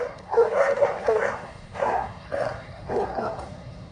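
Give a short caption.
Dog barking over and over.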